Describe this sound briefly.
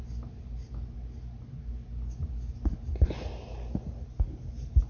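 Scattered soft thumps and rubbing from fingers tapping and swiping a smartphone's touchscreen, picked up by the phone's own microphone over a steady low hum.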